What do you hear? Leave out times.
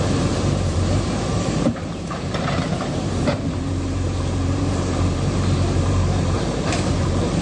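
JCB backhoe loader's diesel engine running steadily under load as the backhoe arm digs, its loudness rising and falling a little, with a few brief knocks.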